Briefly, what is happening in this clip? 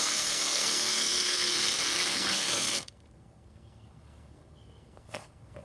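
Hitachi cordless drill running at full speed, boring a pilot hole through a stainless steel piano hinge into a decking board.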